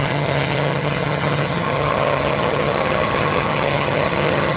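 David Brown 1490 tractor's four-cylinder diesel engine running hard under heavy load as it drags the weight-transfer sled. It is a loud, steady engine sound, and its low note changes about two seconds in.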